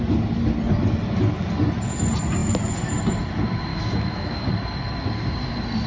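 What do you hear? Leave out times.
JR Osaka Loop Line electric commuter train running alongside a station platform, heard from inside the carriage.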